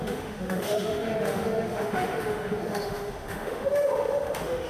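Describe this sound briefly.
Table tennis ball clicking back and forth off the bats and table in rallies, with short gaps between points, against voices echoing in a large hall.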